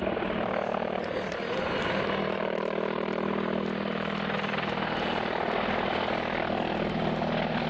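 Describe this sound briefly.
Mi-28N attack helicopter flying past.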